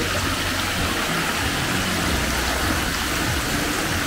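Steady rushing noise of running water, with a faint low hum beneath it.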